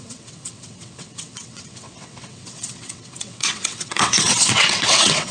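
Pages of a picture book being turned: a papery rustle with a few sharp clicks, starting about three and a half seconds in.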